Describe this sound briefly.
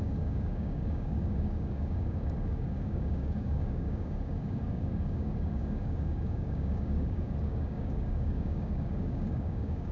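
Cabin noise of an Airbus A350-900 in flight: a steady, loud, low rumble from its Rolls-Royce Trent XWB engines and the airflow, with a faint steady high tone over it, heard from a window seat.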